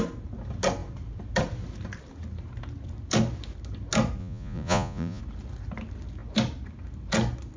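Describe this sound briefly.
Fingers pressing and poking clear glitter slime mixed with foam beads, squeezing out about twenty sharp pops and clicks of trapped air at an irregular pace.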